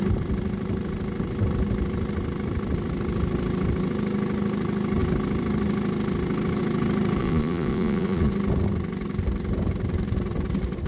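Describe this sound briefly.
1963 Evinrude Sportwin 10 hp two-cylinder two-stroke outboard running steadily in a test barrel.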